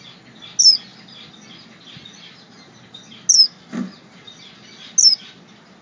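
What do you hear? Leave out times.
Male star finch calling to his mate.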